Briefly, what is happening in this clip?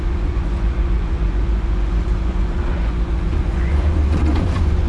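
Ram 2500 Power Wagon crawling along a rough dirt trail, heard from inside the cab.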